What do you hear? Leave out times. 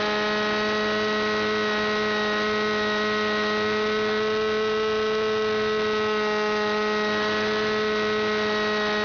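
Internal-combustion engine of a model aerobatic aeroplane running steadily in flight, a constant high-pitched drone that shifts only slightly in pitch, picked up close by a camera inside the model's cockpit.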